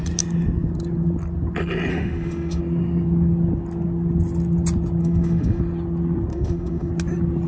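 An engine running steadily at an even pitch, a constant low hum, with light clicks and crackles of shrimp being peeled by hand over it.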